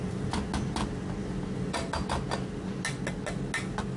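A plastic Aeropress chamber knocking and clinking against glass as it is handled: about a dozen sharp taps in uneven groups, with the loudest about two and three and a half seconds in.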